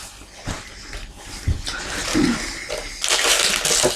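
Candy wrapper crinkling and rustling as it is handled and opened, with a few soft knocks first and the densest, loudest crackling over the last second or so.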